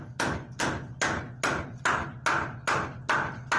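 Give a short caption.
Hammer driving nails into wooden boards.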